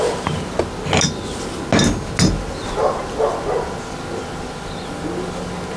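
An adjustable wrench knocks against the hex nut and brass tank of an old kerosene pressure stove: three sharp metal knocks within about a second and a half. Near the end a gritty scraping starts as the burner fitting is turned by hand on its thread.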